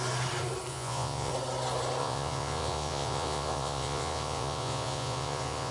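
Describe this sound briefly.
Petrol pump dispensing fuel.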